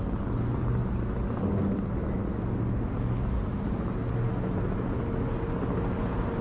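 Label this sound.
bridge traffic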